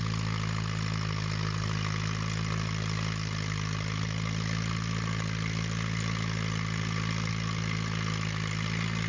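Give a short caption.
Ferguson TE-A tractor's four-cylinder petrol engine running steadily under load, pulling a mounted plough through the soil.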